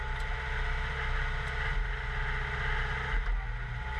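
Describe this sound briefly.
Caterpillar 226 skid steer's diesel engine running steadily under load while the bucket works dirt, with a steady whine over the engine and a few sharp clicks.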